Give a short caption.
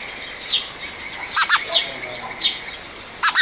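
House sparrow chirping: many short, sharp chirps at uneven intervals, often in quick pairs or threes.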